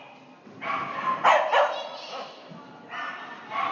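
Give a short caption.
Small dog barking and yipping over and over in short, sharp barks, excited barking while running an agility course.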